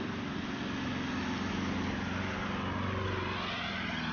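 Land Rover Defender 110 driving past on a loose gravel track: its engine running steadily while its 33-inch Toyo Open Country mud-terrain tyres crunch over the stones.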